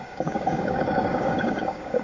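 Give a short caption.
Scuba regulator breathing underwater.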